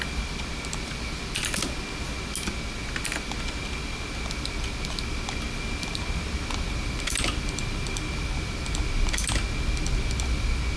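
Computer keyboard keys and mouse buttons clicking in scattered short clusters, over a faint steady high-pitched whine.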